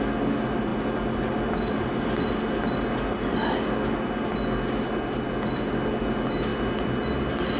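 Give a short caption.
Short high key-press beeps from a photocopier's touchscreen, about a dozen at uneven intervals as the zoom settings are tapped in, over a faint steady hum.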